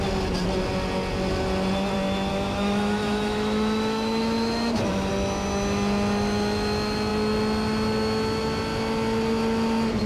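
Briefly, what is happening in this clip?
Onboard sound of a Carbir DS3 Formula Continental's 2-litre Ford Zetec four-cylinder engine at racing speed. The engine pitch climbs slowly through each gear and jumps sharply at the gear changes, several times over, with wind rushing past.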